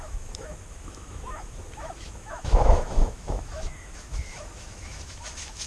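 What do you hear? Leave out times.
A hunting dog baying in the distance in short broken calls while it chases wild boar.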